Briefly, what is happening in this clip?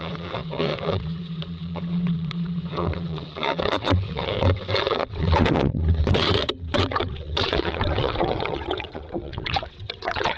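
Water rushing and slapping against a Laser dinghy's hull as it sails hard in strong wind and chop, with frequent sharp slaps of spray and waves.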